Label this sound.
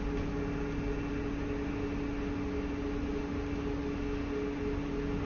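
train air conditioning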